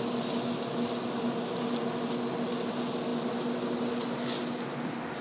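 Pit Boss pellet smoker's fan running with a steady electric hum, just after the grill has been switched off and is running on in its shutdown cycle.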